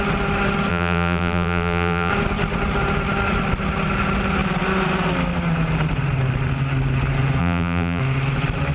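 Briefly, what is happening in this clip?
Raket-class kart's two-stroke engine running hard, heard close up from the kart itself.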